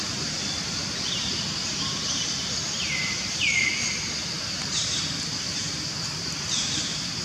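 Outdoor ambience: a steady low rumble and high hiss, with a handful of short falling chirps from birds. The two loudest chirps come about two and a half and three and a half seconds in.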